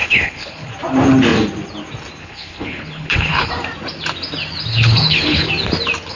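Small birds chirping: a quick run of short, high, falling chirps, several a second, from about halfway through to near the end. Faint clicks and smacks of eating by hand from a banana leaf come between them.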